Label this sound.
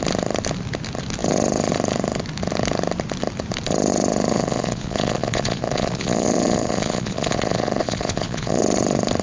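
cat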